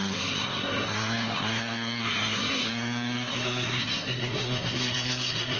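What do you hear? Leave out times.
Tractor-pulling farm tractor's diesel engine held at high revs under full load as it drags the weight sled.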